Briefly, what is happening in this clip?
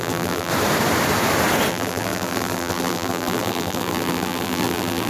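River rapids rushing: a steady wash of fast-flowing water over rocks.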